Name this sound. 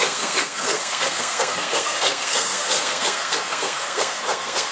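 steam locomotive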